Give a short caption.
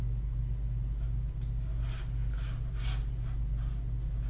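Steady low electrical hum of the recording, with a few faint short soft noises scattered through it.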